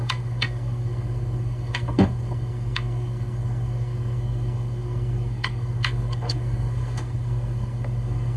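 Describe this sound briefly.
Scattered light clicks and taps.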